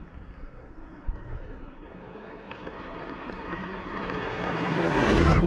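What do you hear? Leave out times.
Electric bike riding past over a gravel track: tyres crunching on the loose stones, with a steady motor whine.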